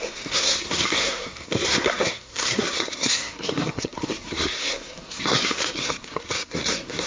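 Dry feeder groundbait being stirred into boiled peas: an irregular rustling and crunching with many small clicks.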